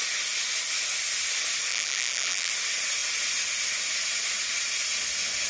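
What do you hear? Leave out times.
Handheld plasma cutter cutting through steel bar.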